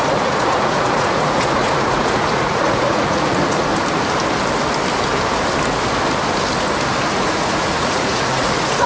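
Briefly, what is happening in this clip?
Torrential rain pouring steadily onto the pavement and roofs of a narrow alley.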